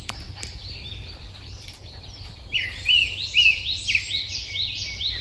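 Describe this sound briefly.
Songbirds singing.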